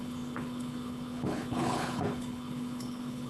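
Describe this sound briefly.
Steady low electrical hum.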